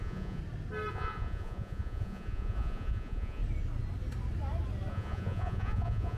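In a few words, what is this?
traffic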